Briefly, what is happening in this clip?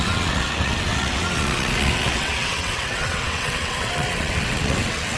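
Engine running steadily, a constant low drone, with faint voices in the background.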